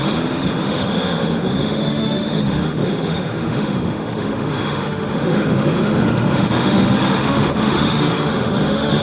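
Several small motorbike engines buzzing and revving unevenly, growing louder about five seconds in.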